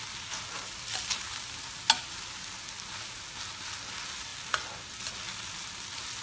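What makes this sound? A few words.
frying rice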